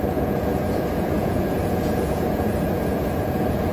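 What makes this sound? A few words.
mechanical drone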